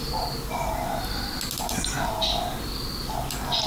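A few faint computer mouse clicks, several bunched together a little under halfway through and another near the end, over a steady low background hum.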